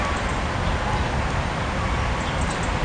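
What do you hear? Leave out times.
Outdoor farmyard ambience.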